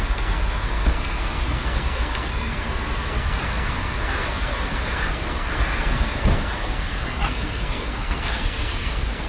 Löhrrondell, square, Koblenz, Deutschland - Löhrrondell 4
Binaural recording of the square. Fourth of several recordings to describe the square acoustically. Voices, rain, cars, honking, people shouting goodby (bis Montag), the recording is made on a friday.
Koblenz, Germany